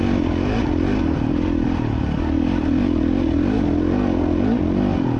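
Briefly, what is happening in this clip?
Dirt bike engine running under throttle while being ridden, its pitch rising and falling continuously with the revs.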